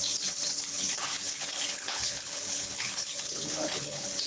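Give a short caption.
Food sizzling as it fries in a wok, a steady hiss, with scattered clinks and knocks of utensils and dishes. A faint steady hum runs underneath.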